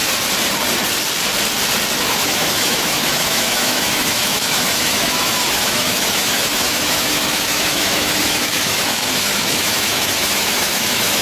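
High-voltage electric arcs of an artificial lightning display discharging continuously: a loud, steady crackling hiss.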